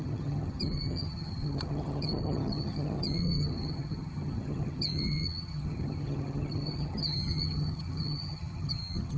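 Wind buffeting the microphone, with short, high-pitched chirping calls repeated about once a second, each ending in a quick downward hook.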